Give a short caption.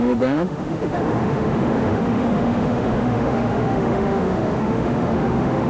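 Loud, steady rumbling outdoor noise on a camcorder's microphone.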